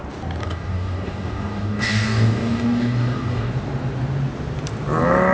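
Corded DeWalt electric drill motor running, a low hum that slowly rises in pitch, with a short hiss about one and a half seconds in and a louder, higher whine near the end.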